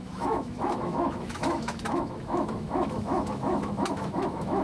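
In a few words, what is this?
yelping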